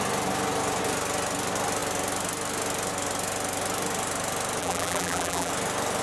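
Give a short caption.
Weed Eater push mower's small four-stroke engine running at a steady speed, warming up with fresh gas in the tank.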